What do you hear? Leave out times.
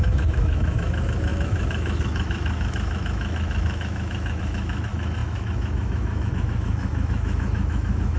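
Iveco Daily 50C18 minibus's 3.0-litre four-cylinder turbo-diesel idling steadily with an even firing rhythm.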